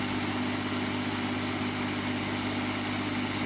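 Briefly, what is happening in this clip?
Atlas Copco XA 420 towable diesel air compressor running steadily: an unchanging engine drone with a strong low hum and no change in speed.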